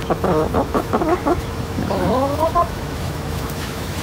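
Chickens clucking: a quick run of short clucks in the first second and a half, then a longer call about two seconds in.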